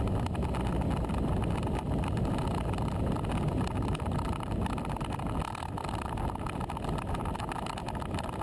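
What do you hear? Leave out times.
Motor scooter riding along a road: engine and wind rush on the mounted camera, easing off steadily as the scooter slows toward a stop.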